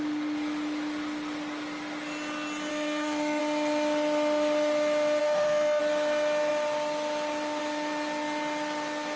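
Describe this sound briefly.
Biesse Rover B 4.40FT CNC router's spindle running with a steady high whine as the machine head works over the table.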